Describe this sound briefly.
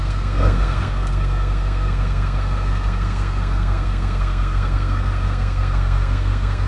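Ford F-350's diesel V8 running steadily at idle while the pickup creeps backwards.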